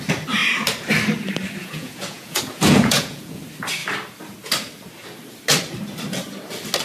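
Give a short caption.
Blitz chess being played: chess pieces set down on the board and the chess clock's buttons pressed after moves, making quick, irregular clicks and knocks.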